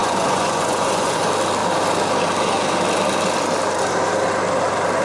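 Electric blender motor running steadily, blending kimchi seasoning paste.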